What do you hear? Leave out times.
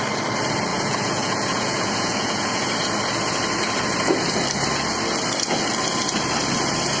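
REMET F3-175 forestry mulcher on a compact tractor running steadily under the tractor's engine as its rotor shreds willow and reed stems, with a constant whine and a few short sharp cracks from wood being chewed up.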